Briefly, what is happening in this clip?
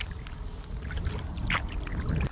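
Kayak paddling on open water: a carbon paddle blade dipping and pulling, water dripping and splashing off it in many small drops.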